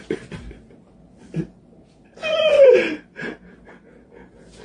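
A person's drawn-out vocal groan, falling in pitch, about halfway through, after a few faint knocks.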